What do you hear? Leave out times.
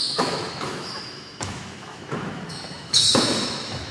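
Basketballs thudding on a hardwood gym floor, each impact echoing in the hall, several times. High squeaks from sneakers on the floor come in between.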